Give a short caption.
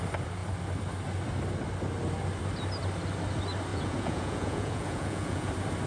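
Large crawler bulldozer working under load, its diesel engine running with a steady low drone under the clatter of the tracks as the blade pushes earth.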